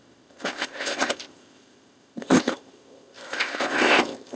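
Small metal pieces jingling and clattering in three bouts, with a single sharp knock about two and a half seconds in.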